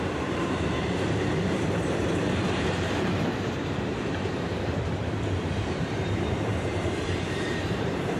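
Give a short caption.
Double-stack intermodal freight cars rolling past at close range: a steady rumble and clatter of steel wheels on rail.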